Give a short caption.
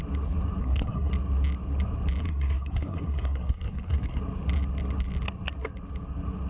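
Wind rushing over the microphone of a camera riding on a moving road bicycle, a loud, steady low rumble, mixed with tyre and road noise from the bike rolling at speed.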